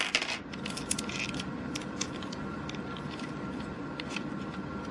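Lego plastic bricks being handled and pried apart by hand: a cluster of small clicks and scrapes at the start, a few more a second or so in, then only scattered faint ticks.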